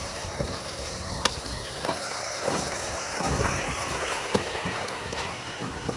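Water running steadily in an open roadside snow-melting channel, a continuous rushing, with a few faint clicks.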